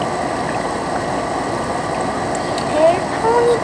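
Room air conditioner running, a steady even rushing noise.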